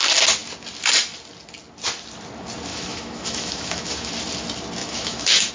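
Plastic packaging crinkling and tearing as it is opened by hand, in several short bursts: a longer one at the start, a short one about half a second in, and two more near the end.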